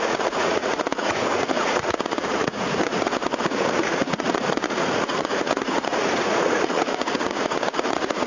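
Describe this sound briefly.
Fireworks display going off continuously: a dense barrage of crackling and bangs from aerial shells and fountains.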